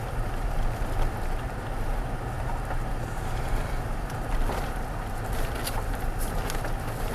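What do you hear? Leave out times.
Toyota Tacoma pickup crawling along a rough dirt road, heard from inside the cab.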